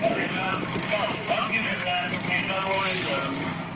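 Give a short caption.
Monster truck engine running as the truck drives across the grass arena.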